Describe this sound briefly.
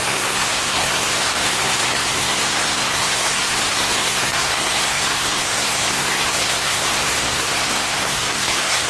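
Steady rain falling on a garden fish pond: an even, high hiss of drops on water, sprinkled with sharper single drips and a few louder single drops.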